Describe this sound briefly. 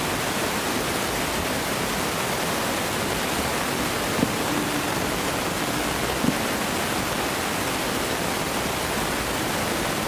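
Steady rushing background noise, with a handful of faint sharp pops from distant fireworks scattered through it.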